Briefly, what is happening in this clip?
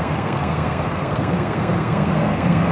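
Steady background traffic noise with faint distant voices.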